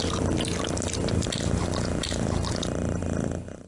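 A cat purring faintly, with a few small clicks over it; the sound cuts off to silence near the end.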